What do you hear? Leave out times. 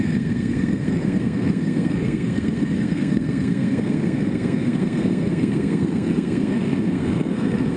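Twin propeller motors of an RC model plane spinning up with a rising whine for the take-off run.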